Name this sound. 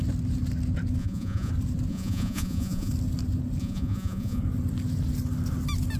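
puppy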